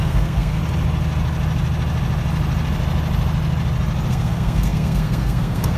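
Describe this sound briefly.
Semi-truck's diesel engine and road noise heard from inside the cab while cruising on the highway: a loud, steady low drone.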